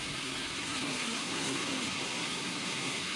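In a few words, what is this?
car engine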